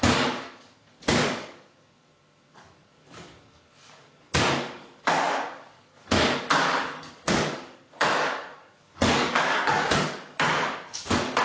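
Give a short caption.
Bass guitar solo of sharp slapped and plucked notes, each dying away quickly.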